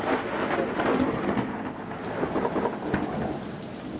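Thunder from a lightning strike, rumbling and crackling over falling rain, slowly dying away, with one sharp crack about three seconds in.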